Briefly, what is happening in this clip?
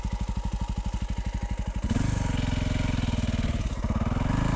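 Dirt bike engine running at low revs.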